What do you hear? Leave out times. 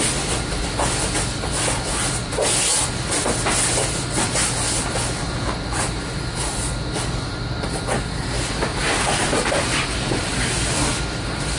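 Grappling in jiu-jitsu gis on foam mats: scattered soft thumps and rustles from bodies, feet and gi fabric moving, over a steady low hum.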